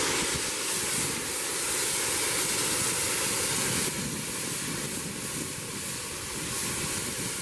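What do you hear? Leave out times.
Steam locomotive's safety valve blowing off: a loud, steady rushing hiss of steam as excess boiler pressure is vented, with some wind on the microphone.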